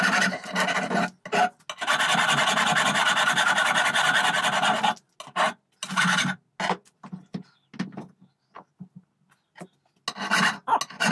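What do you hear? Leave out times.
Flat hand file rasping back and forth along a metal bar clamped in a vise, in two long runs of quick strokes with shorter strokes and taps between.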